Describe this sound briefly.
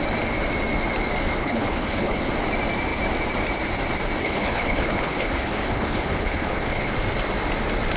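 A steady chorus of summer insects in the trees.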